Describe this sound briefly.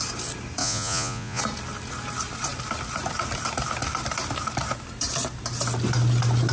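Utensil stirring a thick powdered-sugar icing in a bowl.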